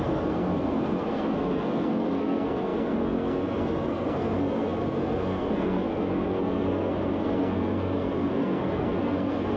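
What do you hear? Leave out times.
Electric rack-railway train of the Rochers-de-Naye cogwheel line running steadily downhill: a continuous running noise with a hum of several steady tones from the drive and cog gearing.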